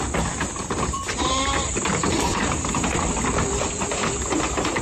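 A ewe bleats once about a second in, over a run of light clicks and knocks of hooves on a plastic slatted ramp as the sheep climb into the shed.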